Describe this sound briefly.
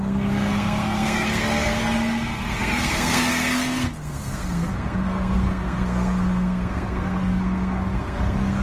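Car engine heard from inside the cabin while driving.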